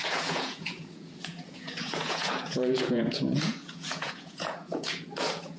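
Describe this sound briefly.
Paper rustling and shuffling as sheets and booklets are handled on a table, a string of short scratchy rustles coming and going throughout.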